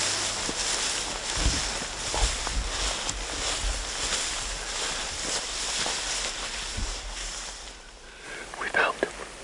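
Footsteps swishing through tall grass, with soft thuds of boots, and two people whispering, briefly louder near the end.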